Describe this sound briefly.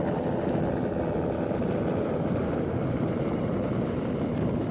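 Dog sled runners hiss over packed snow, with wind on the microphone.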